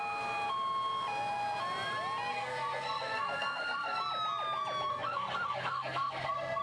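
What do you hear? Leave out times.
Several fire truck sirens sounding together as the trucks pass.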